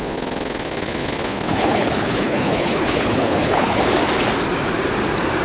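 Shallow surf washing up the beach and around the legs, with wind buffeting the microphone; the wash grows louder about two seconds in.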